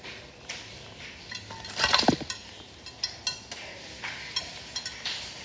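Quaker parrot bathing in a shallow glass bowl of water: scattered small splashes and sharp little clinks of droplets, with a louder splash about one and a half seconds in.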